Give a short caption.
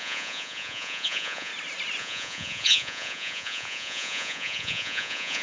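A flock of about sixty young chickens peeping constantly, many short falling chirps overlapping, with a few low bumps underneath.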